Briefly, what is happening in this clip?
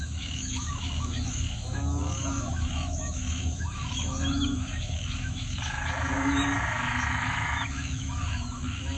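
Countryside ambience: scattered short animal calls, birds among them, over a steady low background noise.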